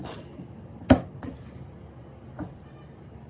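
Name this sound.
spoon and bowl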